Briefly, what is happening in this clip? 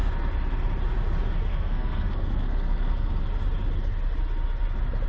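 Kenworth W900 semi truck's diesel engine idling, a steady deep rumble with a thin steady tone above it.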